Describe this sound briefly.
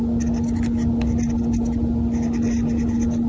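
A fine drawing point scratching softly over thin tracing paper in short strokes as a pattern is traced, with a steady low hum underneath.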